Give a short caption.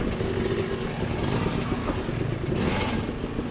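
Dirt bike engine running through a trail ride, its pitch rising and falling as the throttle is worked, with a few sharp knocks.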